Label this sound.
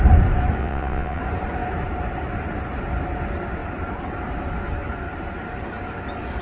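warning siren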